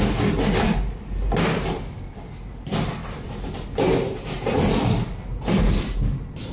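Wooden panel of a shipping box scraping and rubbing against the box as it is worked loose by hand, in about six separate bursts.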